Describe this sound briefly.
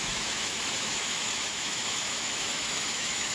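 Hailstorm: hail and rain pelting the ground, street and rooftops in a dense, steady hiss.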